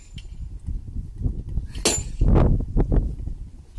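Sledgehammer striking a hafted steel set held on a rail at a thermite weld, three sharp metallic clangs about two seconds apart, each with a short ring. This is the hand-trimming of the hot excess weld metal off the joint.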